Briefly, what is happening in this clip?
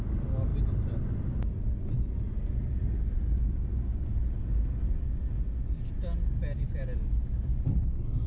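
Steady low rumble of engine and tyre noise heard inside a car cruising on a highway, with brief snatches of quiet talk.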